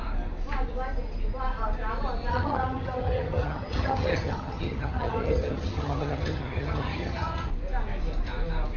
Linsen S. Rd., Taipei City - In the restaurant
In the restaurant
Binaural recordings